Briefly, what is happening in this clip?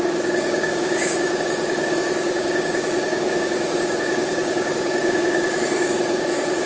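A steady machine hum with a few small clicks of parts being handled.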